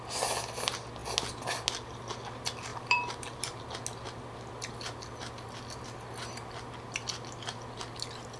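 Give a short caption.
Close-miked chewing of beef tendon and pho rice noodles: small wet mouth clicks and crunches.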